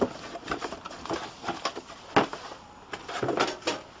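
Cardboard box and moulded pulp packaging being handled on a stainless steel worktop: scraping and rustling with scattered knocks, the sharpest about two and a half seconds in.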